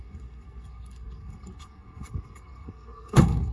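A low steady rumble with faint ticks, then one loud, short thump about three seconds in that dies away quickly.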